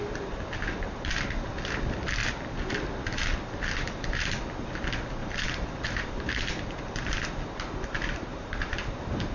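Plastic layers of a hand-held 5x5 speed cube being twisted, giving irregular clicks and clacks about one or two a second.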